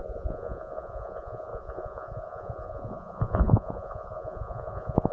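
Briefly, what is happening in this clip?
Muffled underwater rumble of water moving around a submerged action camera, broken by irregular knocks and thuds from swimmers kicking and the camera being handled.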